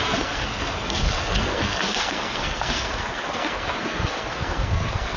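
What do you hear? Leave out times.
Wind buffeting the microphone over sea water lapping and sloshing.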